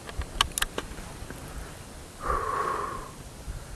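A few light clicks, then one heavy breath, a person exhaling or snorting through the nose, about two and a half seconds in.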